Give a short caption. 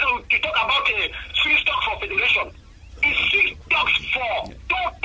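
Speech only: a voice talking continuously over a telephone line, with a thin, tinny call sound.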